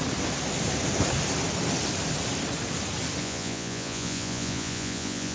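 Sea waves surging in over a rocky shoreline and boulder seawall: a steady rushing wash of surf that swells near the start and slowly eases off. One brief knock about a second in.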